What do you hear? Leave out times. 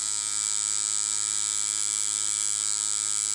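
Rotary tattoo machine set to about 7 volts, running steadily as it lines practice skin.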